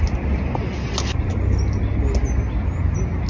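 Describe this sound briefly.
Steady low outdoor rumble, with a few scattered light clicks and faint short high chirps.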